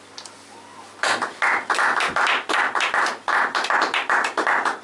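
Hand clapping at the end of a performance, starting about a second in as a steady run of sharp claps, about four a second.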